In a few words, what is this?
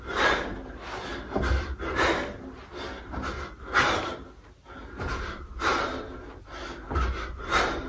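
breathing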